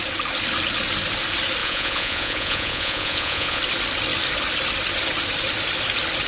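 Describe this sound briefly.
Small stream spilling over a low stone weir in a thin waterfall, the water splashing and babbling steadily into the pool below.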